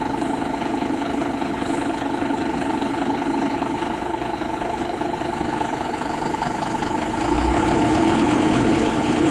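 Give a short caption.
Scania fire engine's diesel engine idling steadily.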